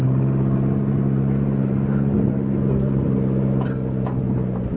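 A motor vehicle's engine running steadily at one low, even pitch, with a few light clicks about four seconds in; the engine note drops away right at the end.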